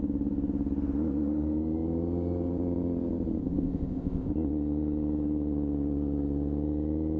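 Motorcycle engine running steadily in second gear at low road speed, heard from the rider's seat, its pitch rising slightly about one to two seconds in and easing back soon after.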